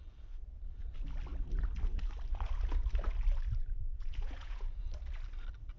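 A hooked crappie splashing and thrashing at the water's surface as it is reeled in to the boat, over a steady low rumble.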